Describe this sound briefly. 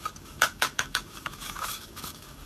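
Small plastic toy accessories being handled.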